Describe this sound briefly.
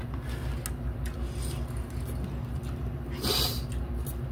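Eating sounds: plastic forks clicking and scraping in paper cups of instant ramen.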